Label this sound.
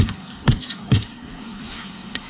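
wood knocking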